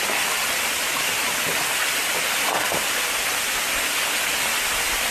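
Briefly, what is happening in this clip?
Steady hiss of running water.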